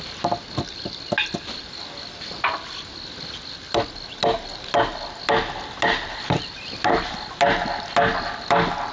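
Chopping blows of a blade striking wood: a few scattered lighter knocks, then from about three and a half seconds in steady strokes about two a second, each with a short hollow ring.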